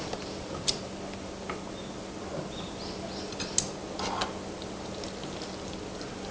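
Metal tongs and chopsticks clinking against ceramic plates and bowls while saucy instant black bean noodles are lifted and served, with sharp clinks about half a second in and near three and a half seconds in, over a steady low hum.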